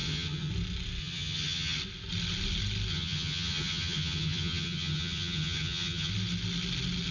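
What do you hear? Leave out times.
Demolition-derby half-ton pickup's engine running loud, heard from inside its stripped cab: a steady engine drone with a few brief dips in level.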